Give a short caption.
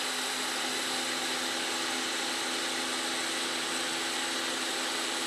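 Milling machine running steadily.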